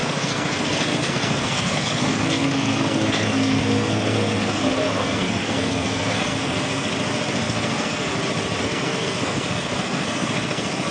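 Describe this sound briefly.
Homemade carpet spin-dryer made from a recycled plastic drum, its motor running and spinning the drum: a steady mechanical whirring hum.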